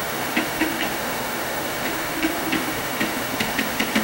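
Chalk clicking and tapping against a blackboard while a formula is written: faint, irregular ticks, a few at first and a quicker run from about halfway on.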